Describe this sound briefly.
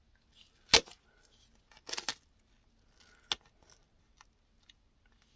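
Duct tape being pulled off the roll and torn in short rips at irregular intervals, with clicks and rustles from handling it. The tape is going on as a makeshift patch over a cracked engine crankcase.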